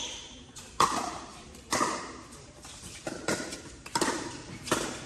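Pickleball paddles striking a plastic pickleball in a rally: a string of sharp pops, about one or two a second, each echoing in a large hall.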